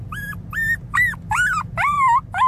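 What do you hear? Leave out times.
Puppy whining and crying: high whines that rise and fall in pitch, and runs of short, quickly repeated cries.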